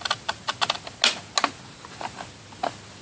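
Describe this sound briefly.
Irregular small clicks and taps of a small screwdriver turning screws into a laptop's plastic bottom cover.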